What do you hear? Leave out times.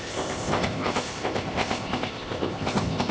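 JR Freight EF210 'Momotaro' electric locomotive and its long train of container wagons passing: the wheels clatter over the rail joints in a dense, fast run of clicks.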